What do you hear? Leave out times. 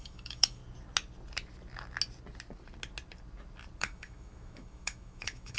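Small plastic parts of a TOMY FlipBot toy being handled and fitted together: irregular light clicks and scrapes, with a few sharper clicks, over a faint steady low hum.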